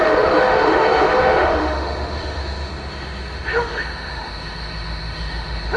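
Locomotive air horn sounding a steady chord that cuts off about one and a half seconds in, followed by the low rumble of the approaching train. A few short calls stand out above the rumble about three and a half seconds in and again near the end.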